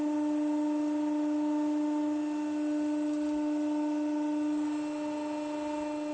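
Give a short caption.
Hydraulic press running with a steady mechanical hum while its ram squashes a roll of blue plastic twine.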